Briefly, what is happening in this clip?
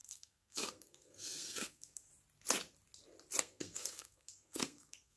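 Hands squeezing, pressing and kneading a large lump of thick, creamy slime studded with small beads, giving a run of irregular wet crackles, clicks and pops.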